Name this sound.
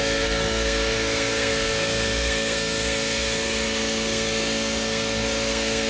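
paint spray gun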